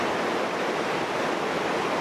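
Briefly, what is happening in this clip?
Water pouring over a river weir: a loud, steady rush of churning white water.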